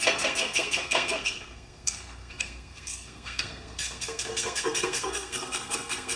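Hand ratchet wrench clicking in rapid runs as it is worked back and forth on the bolts holding a Tecumseh snowblower engine to its transmission housing. The clicking thins out and pauses in the middle, then runs on steadily near the end.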